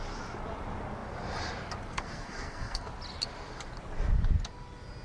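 Steady low rumble of street noise and wind on the microphone, with a few light clicks and a short low thump about three-quarters of the way through.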